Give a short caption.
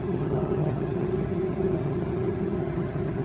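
Yurikamome rubber-tyred automated guideway train running at a steady speed, heard from inside the front car: a constant whine from the drive over a steady rumble of the tyres on the guideway.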